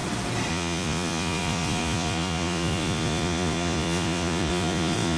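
Steady factory background hum: a low drone and an even rush of air noise, with a couple of faint steady tones running through it.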